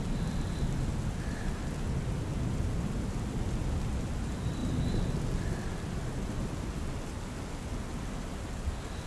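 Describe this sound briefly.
Steady rain with rolling thunder.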